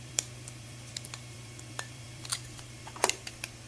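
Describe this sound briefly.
Thin 3D-printed PLA plastic ring being squeezed and flexed by hand, giving a few scattered light clicks and ticks over a faint steady low hum.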